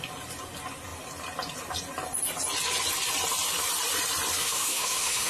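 Ginger-garlic paste frying in hot oil, stirred with a wooden spatula. A few light crackles give way to a steady sizzle that grows louder about two and a half seconds in, as the paste spreads through the oil. The paste is being fried just until its raw edge is gone.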